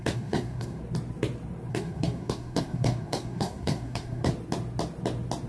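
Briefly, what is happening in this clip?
A can of Copenhagen dip tobacco being packed.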